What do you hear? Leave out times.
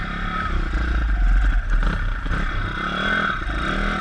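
Small pit bike engine revving up and down as the bike is ridden, its pitch rising and falling again and again, with heavy wind rumble on the helmet-mounted microphone.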